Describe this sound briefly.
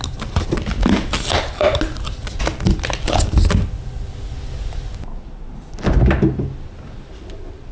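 Kitchen preparation sounds: a run of light clicks and knocks from utensils and containers.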